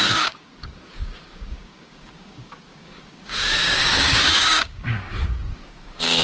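Power drill running in three short bursts of a second or so each, spinning up with a steady high whine and stopping sharply between them.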